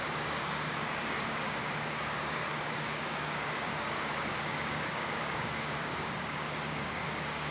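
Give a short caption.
Heavy monsoon rain pouring steadily: a dense, even hiss of downpour.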